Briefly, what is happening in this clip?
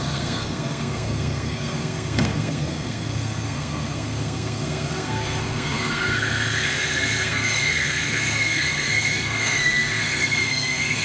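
COSEN C-520-NC industrial band saw cutting through a bundle of shafting: a steady low motor hum under a high, ringing whine from the blade.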